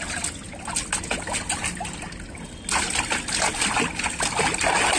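Pool water in an inflatable paddling pool trickling and sloshing, then splashing more loudly and busily from about three seconds in as a man and a German Shepherd puppy move about in it.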